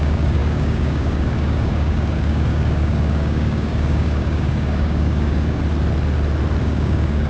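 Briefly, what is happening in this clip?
Light airplane's piston engine and propeller running at steady power, a constant low drone with no change in pitch.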